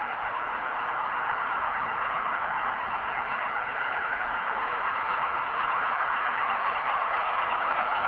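Steady whirring hiss picked up on board a moving N-scale model train camera car running along the track, getting a little louder near the end.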